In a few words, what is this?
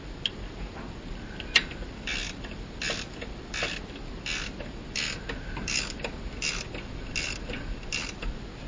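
ratchet wrench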